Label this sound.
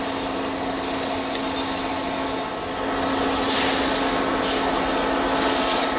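diesel locomotive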